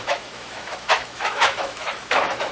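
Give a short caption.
Hands digging into and pressing down potting soil around a tomato seedling.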